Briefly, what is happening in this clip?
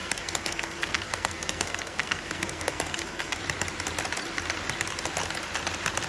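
HO-scale model trains running on sectional track: rapid clicking of wheels over rail joints.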